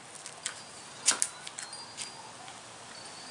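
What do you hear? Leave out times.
A handful of light, scattered clicks and knocks.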